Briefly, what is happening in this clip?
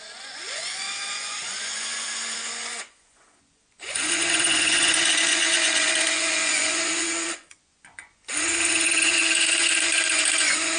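Electric drill boring into a wooden block. It starts with a quieter run whose whine climbs in pitch as it spins up.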